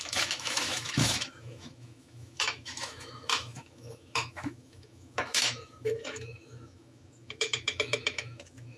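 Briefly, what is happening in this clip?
Spoon and glass jar handling over a mixing bowl: a short rustle ending in a knock.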